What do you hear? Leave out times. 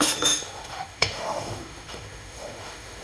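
Metal spoon scraping and tapping tomato purée out of a glass bowl into a frying pan.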